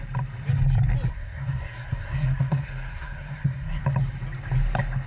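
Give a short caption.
Sailboat under way: a steady low rush of water and motion against the hull that swells at times, with scattered short knocks and clicks from the boat.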